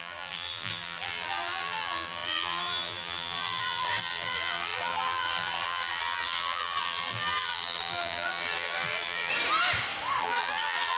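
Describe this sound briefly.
Volleyball rally in a large indoor gym: a few sharp slaps of hands on the ball, under players and spectators calling and shouting, the voices building steadily louder through the rally.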